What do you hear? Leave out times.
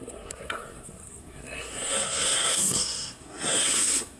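A person breathing or sniffing close to the phone's microphone.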